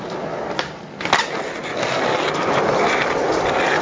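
Skateboard wheels rolling over rough asphalt in a steady rolling noise. A sharp clack of the board comes about a second in, with a lighter click shortly before it.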